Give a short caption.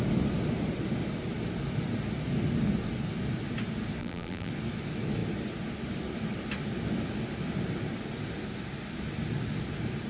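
Thunder rumbling over steady rain in a night thunderstorm.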